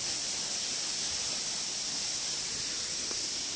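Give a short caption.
Waterfall.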